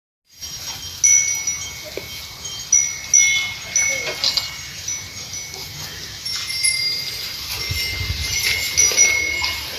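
Light chiming: several high ringing tones, struck sharply and left to ring, starting just under half a second in after silence.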